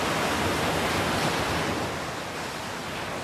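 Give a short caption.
Ocean surf.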